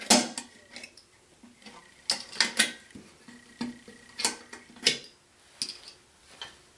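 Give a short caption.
Metal binder clips being pried off the rim of a black enamel pot and its lid and set down: about a dozen sharp, irregular clicks and clacks of metal on metal.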